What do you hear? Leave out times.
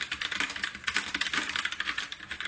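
Fast two-handed typing on a Roccat Vulcan TKL mechanical keyboard with linear (red-type) switches, a dense run of key clacks with short breaks a few times. The keys give a slightly hollow, metallic sound when they bottom out against the aluminium plate.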